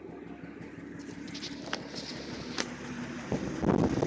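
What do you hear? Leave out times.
Ford pickup's engine idling steadily.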